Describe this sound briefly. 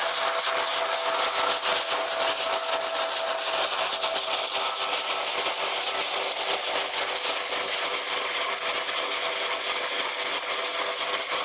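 A hazelnut thresher (patoz) runs loud and steady, with a continuous whine over its running noise.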